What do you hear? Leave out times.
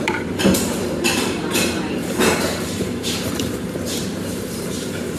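Close handling noises: rustling with a few light clicks and clinks of small objects, scattered irregularly.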